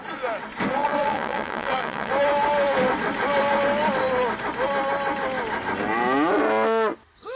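An engine running, with a pitched call sounding over it five times about a second apart, then a longer call that sweeps in pitch. The engine noise stops suddenly about six and a half seconds in, and a single long steady tone follows.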